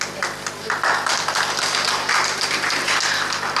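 Scattered audience applause: many separate hand claps that start just after the speaker stops and grow denser about a second in.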